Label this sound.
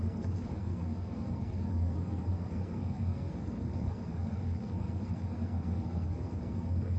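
room hum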